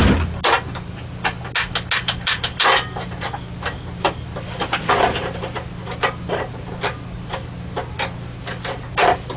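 Irregular clicks and knocks of objects being handled and moved about, with quick runs of clicks about one and a half seconds in and again near the end, over a faint steady hum.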